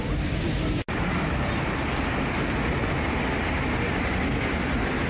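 Steady city street ambience of road traffic, with a brief cut-out about half a second in.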